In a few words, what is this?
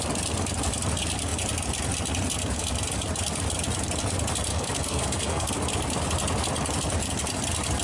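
car engine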